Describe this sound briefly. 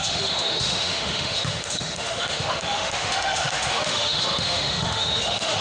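Din of an indoor volleyball hall during a rally: sharp ball hits and bounces and a steady chatter of voices.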